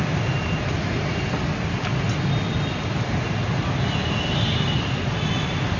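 Steady road traffic noise: a continuous low rumble of passing vehicles, with no single event standing out.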